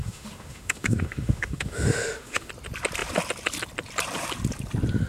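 Splashing and dripping of shallow muddy water as hands work in it around a coconut-log fish trap, with scattered small drips and clicks.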